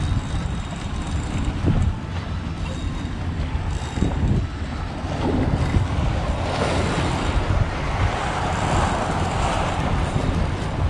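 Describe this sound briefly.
Wind buffeting the microphone over a choppy sea, with waves washing against the boat.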